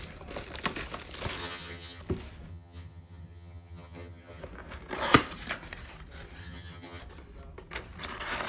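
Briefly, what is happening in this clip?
Cardboard of a 2020 Bowman Chrome mega box being handled and torn open in short rustles and clicks.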